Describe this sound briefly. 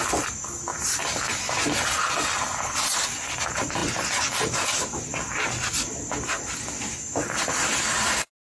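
Wooden spatula stirring thick, nearly cooked semolina in a steel pot: irregular scrapes and knocks against the pot.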